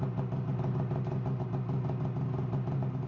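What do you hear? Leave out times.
2019 Polaris Patriot 850 snowmobile's two-stroke twin-cylinder engine breathing through a GGB Mountain Can aftermarket silencer.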